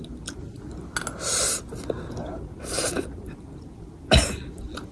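Close-up mouth sounds of a person eating noodle soup: two short airy slurps or breaths about a second and a half apart, then one sudden sharp burst near the end, the loudest sound.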